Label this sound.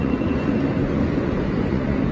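jet airliner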